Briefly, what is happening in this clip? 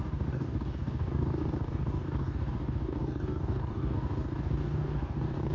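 Motorcycle engine running under way.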